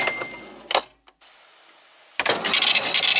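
A cash-register ring: clicks with a clear high tone held for about a second, paying for an order. It cuts to dead silence, then about two and a half seconds in comes light clicking and rattling of small plastic toy pieces being handled.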